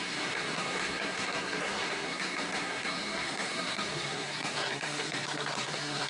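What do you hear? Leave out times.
Small irregular clicks and taps as parts of a disassembled Caterpillar 3412 diesel fuel injection pump are handled on a table, over a steady low hum.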